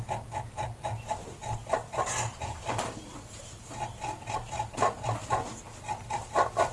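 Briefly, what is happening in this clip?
Halved coconut scraped hard against a metal hand grater over a steel bowl.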